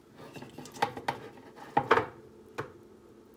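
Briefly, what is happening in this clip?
Metal spoon and cookware clinking, knocking and scraping as ghee is spooned into a cooking pot: scattered clinks.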